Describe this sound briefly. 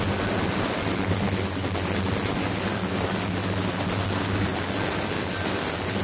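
Ultrasonic tank running, its transducers driving the water into cavitation: a steady hiss with a thin high whine and a faint low hum.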